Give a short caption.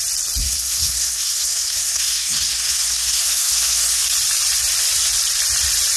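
Swai fillets frying in hot olive oil and butter in a skillet.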